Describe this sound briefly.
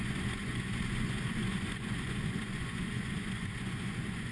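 Steady rush of wind over a tail-mounted action camera, with the drone of a Cessna 172RG Cutlass's engine and propeller in flight underneath.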